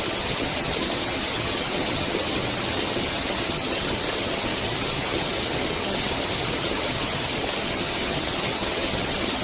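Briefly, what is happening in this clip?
Waterfall rushing steadily: an even, unbroken wash of water noise with a constant high-pitched hiss over it.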